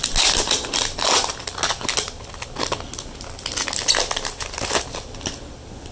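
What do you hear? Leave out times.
Foil wrapper of a trading card pack being torn open and crinkled in the hands.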